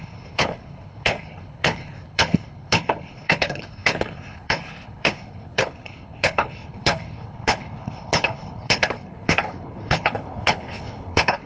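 Hand hammer striking a steel spade blade laid on a steel-post anvil, in steady blows about two a second, each with a short metallic ring.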